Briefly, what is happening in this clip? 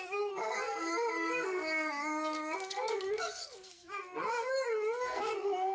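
Two Alaskan malamutes howling together in long, wavering howls, their voices overlapping.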